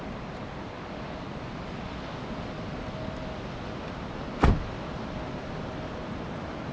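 A Toyota Tundra pickup's door slammed shut once, a little past halfway, over a steady wash of wind and surf.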